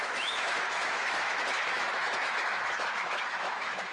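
Audience applauding steadily, a dense mass of hand claps that eases slightly near the end, with a short rising-and-falling whistle about half a second in.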